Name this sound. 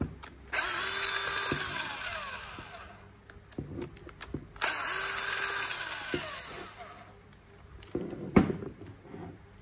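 electric screwdriver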